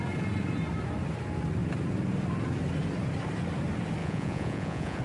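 Steady low rumble of street noise, like running engines and traffic.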